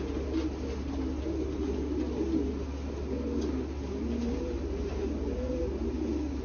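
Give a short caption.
Racing pigeons cooing continuously, many overlapping low, wavering coos, over a steady low hum.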